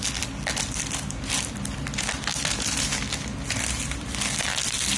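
Clear plastic shrink-wrap being pulled off a phone box, crinkling and crackling in a run of short bursts that is loudest near the end.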